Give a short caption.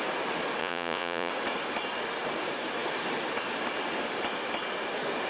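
Class 91-hauled electric InterCity train running along a station platform: a steady rumble of wheels on rails with some clatter.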